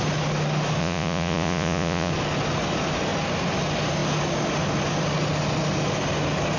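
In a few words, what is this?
airliner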